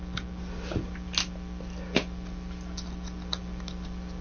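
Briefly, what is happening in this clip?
Small hardware handled by hand at a workbench.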